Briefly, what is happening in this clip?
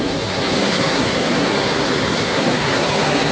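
Storm-driven sea surf breaking heavily against rocks, a continuous rush of water with wind buffeting the microphone.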